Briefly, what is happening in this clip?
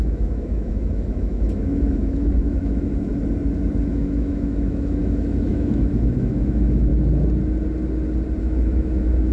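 A car driving along a road, heard from inside the cabin: a steady low rumble of engine and tyres.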